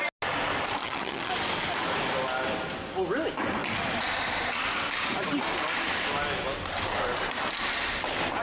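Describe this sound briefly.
Ball hockey play on a hardwood gym floor: sticks clacking and the ball knocking on the floor, with players shouting to each other in the echoing hall.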